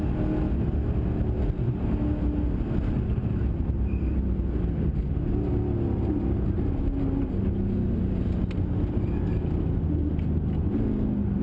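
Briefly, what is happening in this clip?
Holden V8 race car's engine heard from inside the cabin at racing speed, its revs rising and falling through gear changes.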